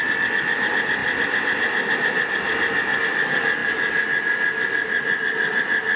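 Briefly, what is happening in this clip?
Alfa Laval BRPX309 disc-bowl centrifuge running on test.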